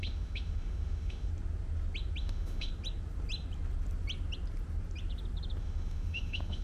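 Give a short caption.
Baby chick peeping: many short high cheeps, each falling in pitch, coming in quick runs.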